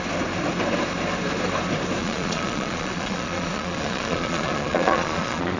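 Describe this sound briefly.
Diesel engines of heavy earthmoving machines, a wheel loader and a JCB backhoe loader, running with a steady low drone.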